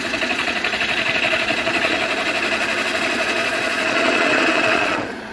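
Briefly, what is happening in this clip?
A turning tool cutting a spinning green magnolia log on a wood lathe, roughing it round, with a fast, even chatter.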